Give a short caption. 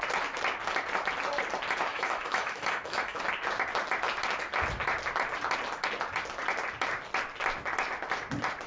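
A small audience applauding.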